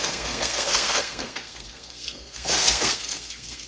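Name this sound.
packaging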